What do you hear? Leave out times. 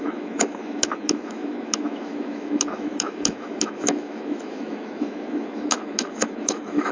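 Light, irregular clicks and taps of a stylus on a drawing tablet during handwriting, about two dozen, coming in two clusters, over a faint steady hum.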